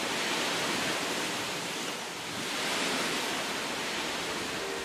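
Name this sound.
water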